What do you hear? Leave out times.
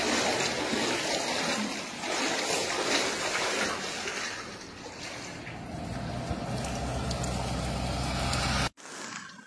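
Floodwater rushing.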